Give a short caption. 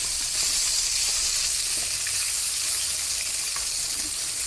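Fish pieces frying in hot oil in a steel kadai: a steady sizzle, with scrapes and taps of a metal spatula as the pieces are turned.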